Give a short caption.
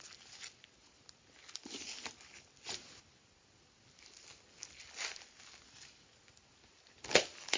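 Hands kneading and squeezing a large mass of thick slime, with soft crackling and sharp pops as trapped air bursts.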